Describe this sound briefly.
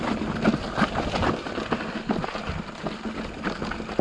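Santa Cruz Nomad full-suspension mountain bike descending a dirt forest trail at speed. Wind rushes over the microphone, the tyres hiss over the dirt, and the bike clatters and knocks over roots and bumps throughout.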